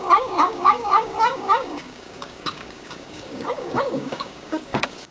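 Cat mumbling rapid, rhythmic "nom nom nom" cries as it eats, about four a second, stopping about one and a half seconds in. Fainter wavering mumbles follow near the end, then a couple of sharp clicks.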